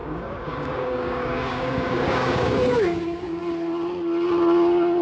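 Racing motorcycle passing at full speed on the Isle of Man TT course. Its steady high engine note builds to a peak, drops sharply in pitch about three seconds in as it goes by, then carries on lower as it pulls away.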